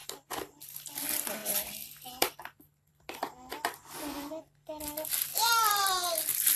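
Hard plastic toy kitchen pieces clicking and knocking together as they are handled and fitted into place. In the second half, young children's voices take over, the loudest a high call falling in pitch near the end.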